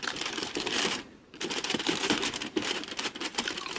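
Foil wrapper of a small advent-calendar chocolate crinkling as it is unwrapped by hand, in dense irregular crackles that stop briefly a little over a second in.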